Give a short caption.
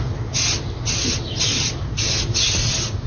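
Aerosol spray-paint cans hissing in many short bursts in quick succession.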